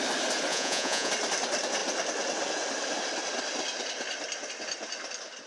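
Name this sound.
steam locomotive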